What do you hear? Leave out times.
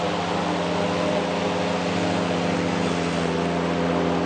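Gas engine of a Ventrac 4500Z articulating tractor-mower running steadily.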